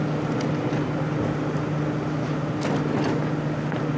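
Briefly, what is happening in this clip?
Steady low mechanical hum on two held tones.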